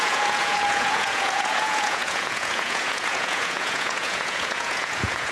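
A large theatre audience applauding, the clapping slowly dying down. A single long held note rings out over the applause and ends about two seconds in.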